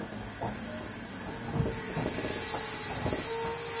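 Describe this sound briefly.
Odakyu 8000-series train (set 8059F) with a steady hiss of air.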